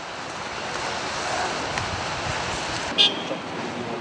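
Outdoor ambience with a steady wash of distant road traffic, and a short high-pitched chirp a little past three seconds in.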